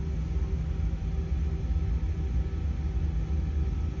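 Jet airliner cabin noise as the plane taxis: a steady low rumble from the engines at idle and the rolling airframe, with a few constant humming tones over it.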